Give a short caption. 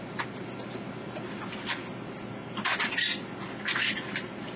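Raccoons eating dry mini-chunk dog food: scattered crunches and clicks of kibble being chewed and pawed at in the dishes.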